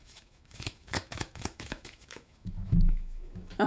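A tarot deck being shuffled by hand: a run of light, irregular card snaps and flicks, with a brief low thump about three seconds in.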